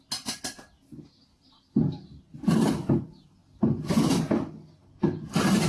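Metal bench plane pushed along a rough wooden block in three forward strokes, each about a second long, shaving the wood, with a few quick clicks as it is set down just after the start. The wood is uneven, so the blade is taking shavings off the raised spots.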